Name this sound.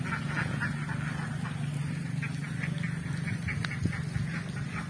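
duck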